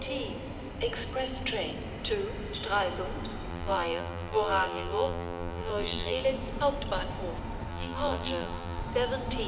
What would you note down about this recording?
soundmap d: social ambiences/ listen to the people - in & outdoor nearfield recordings